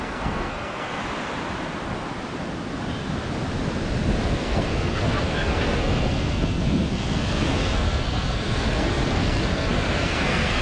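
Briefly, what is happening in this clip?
Surf washing onto a sandy beach, with wind buffeting the microphone in a low rumble.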